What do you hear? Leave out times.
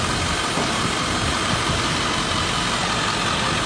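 Ford F-550 roll-off truck running steadily at idle while its hydraulic hoist tilts the dumpster up.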